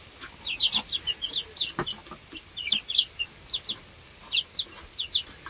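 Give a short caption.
A brood of two-week-old chicks peeping without pause, many short high chirps overlapping.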